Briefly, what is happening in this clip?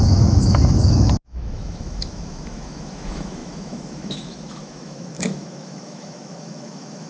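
Insect chorus, crickets trilling steadily and high, over a low rumble.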